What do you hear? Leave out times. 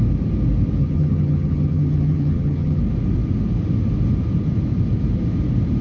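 Steady low roar of an airliner's jet engines and rushing air, heard inside the passenger cabin while the plane descends on approach to land, with a faint steady hum underneath.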